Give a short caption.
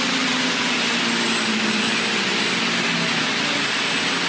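4-axis CNC router running: a steady hiss with faint motor whines that shift and glide in pitch as the gantry and tilting spindle head move.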